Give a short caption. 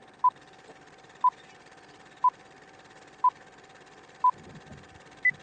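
Film-leader countdown beeps.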